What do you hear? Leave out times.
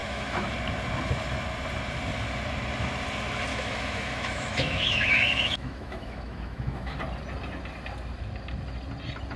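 Heavy diesel machinery (tracked excavators and a dump truck) running steadily.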